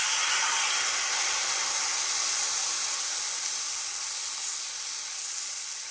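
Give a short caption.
Water-soaked tamarind dropped into hot mustard oil in a kadai, sizzling loudly. The sizzle starts suddenly and slowly dies down.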